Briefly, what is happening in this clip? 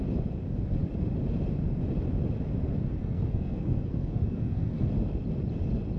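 Loud, steady wind rushing over the microphone while travelling along a road.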